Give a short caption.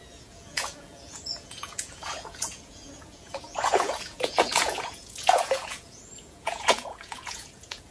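A hooked fish thrashing and splashing at the surface of shallow water as it is played on a fishing line.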